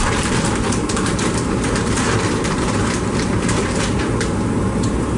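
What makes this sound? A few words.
snack bag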